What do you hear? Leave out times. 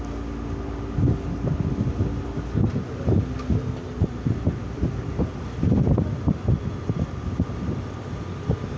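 Diesel engine of a Venice vaporetto (water bus) running with a steady hum.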